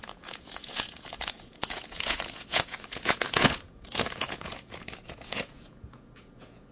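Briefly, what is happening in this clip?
Trading card pack wrapper being torn open and crinkled by hand.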